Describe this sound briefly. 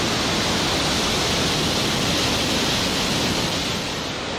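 Large waterfall.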